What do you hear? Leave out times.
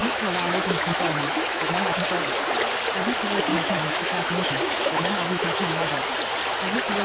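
Steady running-water sound like a stream, used as the masking track of a subliminal, with a faint low voice speaking quiet affirmations buried beneath it throughout.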